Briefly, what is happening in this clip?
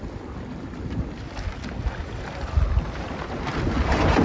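Wind buffeting the microphone in irregular gusts.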